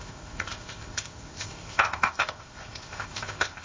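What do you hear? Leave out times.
A 3/8-inch ratchet with a 10 mm socket clicking in bursts while the ignition coil hold-down bolts on a 2012 Toyota Prius engine are loosened, with small metal clinks of the bolts and tools between the bursts.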